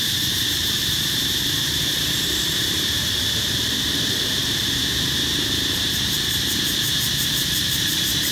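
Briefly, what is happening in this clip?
Steady chorus of insects: a continuous high-pitched drone that holds unbroken throughout, over a faint low rumble.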